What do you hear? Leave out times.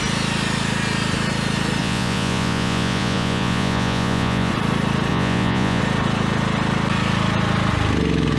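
Inforce GL 8000 petrol generator's engine running steadily while power tools plugged into it are run.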